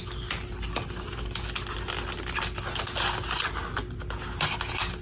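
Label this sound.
hair dryer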